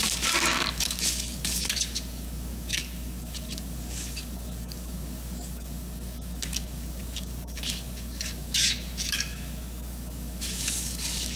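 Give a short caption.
Handling noise as a graphics card is lifted and turned on a padded paper mailer.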